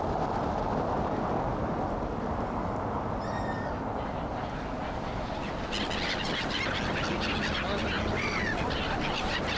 soundscape under railway bridge where Botic stream enters Vltava river